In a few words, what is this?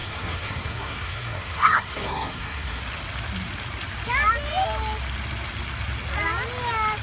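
calls and water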